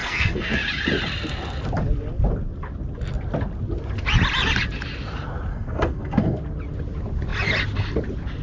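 Wind and water noise around a small fishing boat at sea: a steady low rumble with short bursts of hiss near the start, in the middle and near the end.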